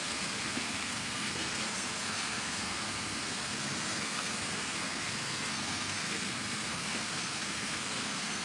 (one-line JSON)
{"title": "TherapiaRd. London, UK - Therapia Drizzle", "date": "2016-09-05 03:00:00", "description": "Early morning drizzle at my windowsill. Recorded with a pair of DPA4060s and a Marantz PMD661.", "latitude": "51.45", "longitude": "-0.06", "timezone": "Europe/London"}